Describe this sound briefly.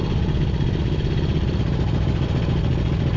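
The 305cc four-stroke twin engine of a 1964 Honda CA77 Dream running at a steady cruising pitch as the bike rides along, with wind rush on the microphone.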